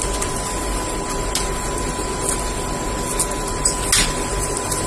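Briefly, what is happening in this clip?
Blue ringneck parakeet biting and tearing a paper tissue packet with its beak.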